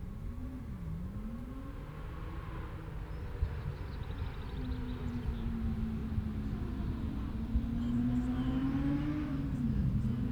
Scarborough, UK - motorcycle road racing 2017 ... 1000cc ...
1000cc practice ... odd numbers ... Bob Smith Spring Cup ... Olivers Mount ... Scarborough ... open lavaliers mics clipped to sandwich box ...